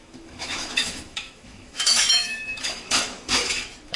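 A kitchen drawer pulled open and stainless steel utensils clattering as a small steel bowl is taken out and set down on the countertop. There are several separate clinks, and one about two seconds in rings briefly.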